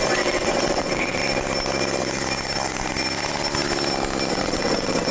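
Small 33 cc two-stroke chainsaw engine running steadily.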